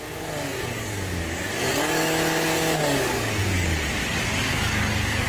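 The Tata Vista's swapped-in engine, heard from the rear of the car by the exhaust, is revved once: the revs climb over about two seconds, are held for about a second, then fall back to idle about four seconds in. It is a test rev after the mechanic has adjusted the power-setting nut to cure a lag in third gear.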